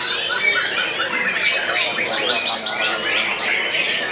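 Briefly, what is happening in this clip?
White-rumped shamas singing in competition: a dense, unbroken tangle of rapid, varied whistled notes and short glides from several birds at once.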